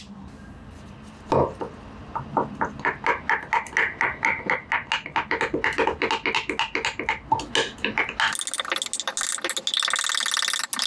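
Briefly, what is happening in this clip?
A stick stirring a drink in a drinking glass. Two knocks come first.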